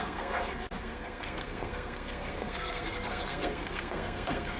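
Wooden spatula stirring and scraping thick mango semolina halwa in a pan, faint, with a few light knocks of the spatula.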